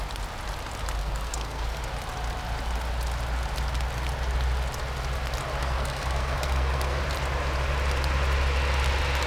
hedgerow, prule, ljubljana - rain on april leaves
Ljubljana, Slovenia